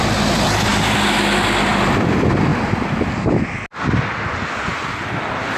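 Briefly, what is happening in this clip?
Motorway traffic passing at speed.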